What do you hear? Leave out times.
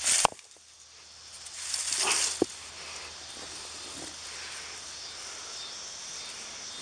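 Footsteps and rustling through dry grass, with handling knocks on the handheld camera.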